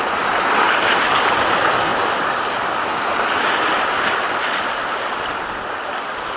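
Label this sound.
rapids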